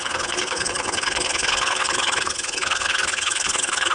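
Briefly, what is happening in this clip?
Scroll saw running steadily with a very fine blade, cutting through a stack of thin veneers for marquetry. It is a fast, even buzz of blade strokes over a steady motor hum.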